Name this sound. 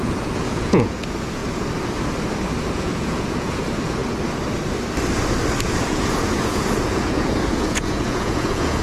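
boat motor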